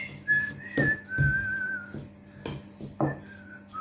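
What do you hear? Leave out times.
Someone whistling a slow, wandering tune in short phrases while dough is rolled out, with a few sharp knocks of the glass bottle used as a rolling pin against the wooden board.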